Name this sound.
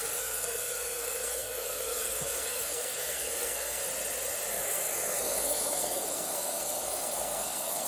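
hose water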